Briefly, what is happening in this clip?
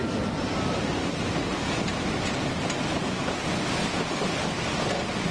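Steady rush of a fast white-water mountain creek, mixed with the running noise of the narrow-gauge train and wind on the microphone.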